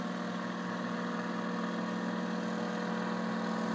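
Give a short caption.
De Havilland Beaver floatplane's engine and propeller at takeoff power during its run across the lake, growing louder as it approaches.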